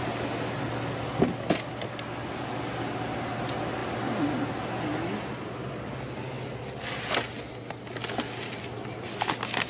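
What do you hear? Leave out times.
Plastic bags and packaging crinkling and rustling as gloved hands dig through trash in a dumpster, in two spells of louder crackling early and late, with scattered knocks. A steady low hum runs underneath.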